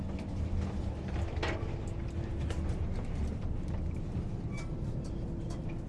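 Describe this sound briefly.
Passenger train coach running, heard from the vestibule: a steady low rumble with scattered rattles and knocks.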